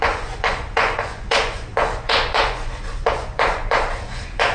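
Chalk writing on a chalkboard: a quick run of short, sharp taps and scrapes, about two to three a second, as a word is written letter by letter.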